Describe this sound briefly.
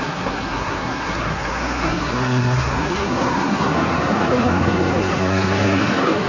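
Diesel locomotive of a passenger express running past.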